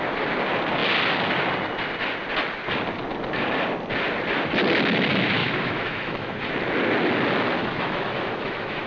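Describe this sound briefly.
Battle noise on an old film soundtrack: a continuous rumble of mortar bursts and explosions, cut through by many sharp cracks of gunfire and swelling louder several times.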